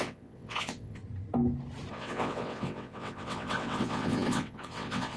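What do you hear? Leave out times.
Table knife scraping butter across a flaky croissant, with the crisp pastry crackling and tearing and short clicks of the knife against the plate.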